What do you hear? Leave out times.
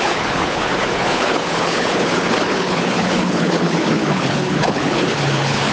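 Rough surf with wind rumbling on the microphone.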